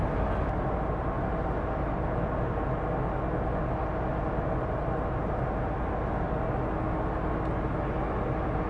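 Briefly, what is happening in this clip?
Ship engines and machinery running.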